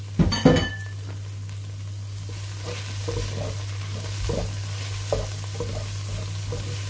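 Onion, garlic and fresh spring onions sizzling in oil in a stainless steel pot, with a wooden spoon stirring and scraping the pot bottom in repeated strokes. About half a second in there is a sharp clink that rings briefly, and the sizzle grows louder once the stirring starts about two and a half seconds in.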